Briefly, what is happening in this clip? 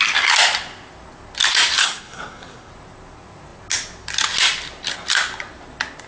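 Metal clicks and clacks from a Desert Eagle semi-automatic pistol being handled: the magazine is taken out and the slide is worked. The clicks come in several short clusters.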